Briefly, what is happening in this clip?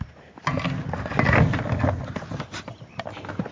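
A person climbing through a barbed-wire fence into grass and brush: clothing and the handheld camera rustling, brushing and knocking, with scattered footsteps.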